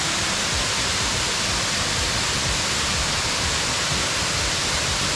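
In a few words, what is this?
waterfall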